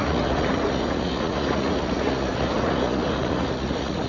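Mountain bike rolling downhill over a grassy dirt track: a steady rushing rumble of wind on the handlebar camera's microphone mixed with tyre noise.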